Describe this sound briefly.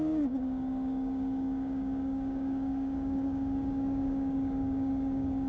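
Honda CB650R inline-four engine under way.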